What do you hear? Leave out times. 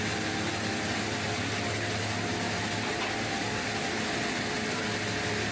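Electric fan running with a steady hum and whoosh of moving air.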